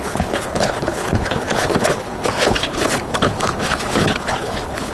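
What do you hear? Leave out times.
Cardboard box being torn and pried open by hand: a quick run of crackles and snaps from tape and cardboard.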